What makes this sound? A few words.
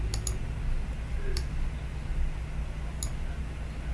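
computer mouse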